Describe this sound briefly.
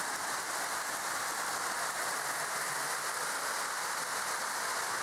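Three Lionel O-gauge model trains and a Lionel trolley running together on the layout's track, making a steady, even noise with no clear beat.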